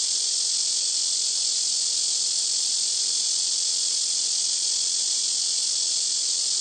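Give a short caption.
Black cicada (Cryptotympana atrata) singing.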